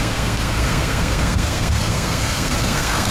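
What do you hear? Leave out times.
Hot-spring geyser spouting a tall jet of near-boiling water, a steady rushing hiss with the spray pattering down.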